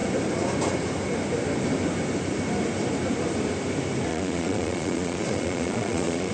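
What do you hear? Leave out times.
Steady, fairly loud rumbling noise with a faint high steady whine running through it, like machinery or ventilation running in an enclosed space, with no clear words.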